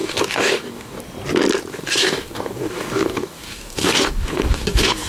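Hands mixing a bucket of carp groundbait, a wet mix of pellets, sweetcorn and crushed tiger nuts soaked in liquid attractant. It gives irregular crunching, gritty strokes, and a low rumble joins about four seconds in.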